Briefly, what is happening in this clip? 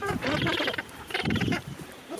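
Gentoo penguin giving its braying call.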